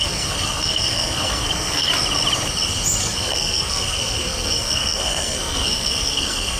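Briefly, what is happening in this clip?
Steady chorus of insects such as crickets: several high-pitched, finely pulsing trills layered over a low background rumble, with a few faint clicks here and there.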